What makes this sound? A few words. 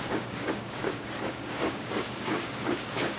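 dog grooming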